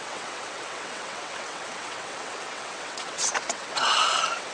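Steady rushing hiss of a mountain stream's running water. A few short clicks come about three seconds in, then a brief high call about a second later.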